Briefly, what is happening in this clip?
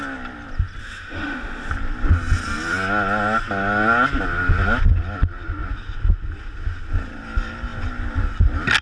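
Onboard sound of a KTM 125 EXC two-stroke enduro motorcycle being ridden hard, the engine revving up and down again and again through throttle and gear changes. Wind and bumps thump low on the helmet-mounted camera's microphone throughout.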